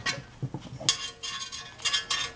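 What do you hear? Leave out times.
A thin metal tool scraping and clinking against the inside of a removed cast oil pan, the pan ringing faintly, in two spells with a short pause between, as the bottom of the sump is probed for debris.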